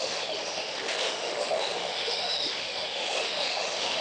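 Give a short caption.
Many small birds chirping in short rising and falling calls over a steady rushing noise, with a few brief knocks.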